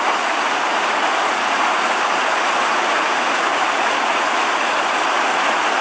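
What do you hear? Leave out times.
Mountain creek water rushing steadily over a small rock cascade.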